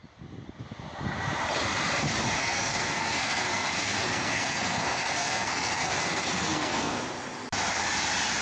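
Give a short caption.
ICE high-speed trains passing through a station at speed.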